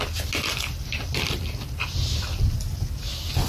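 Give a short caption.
Chewing sushi close to the microphone: faint scattered wet mouth clicks and smacks, coming in small clusters.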